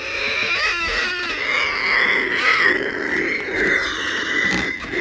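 A man imitating a velociraptor with his voice: short squawks that slide up and down about a second in, then a long, high, breathy cry held for about three seconds.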